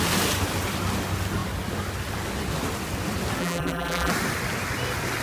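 Steady wash of small waves on open bay water with wind, and wind buffeting the microphone.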